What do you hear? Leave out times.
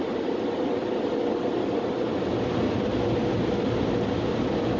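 Steady blowing of the LaserWash 360 car wash's air dryers, heard from inside the car's cabin, growing gradually louder.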